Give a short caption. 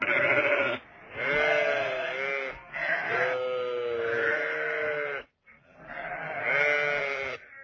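Sheep bleating over and over in long, loud, wavering calls, about nine of them with short breaks between.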